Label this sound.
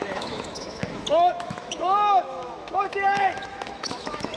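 referee whistle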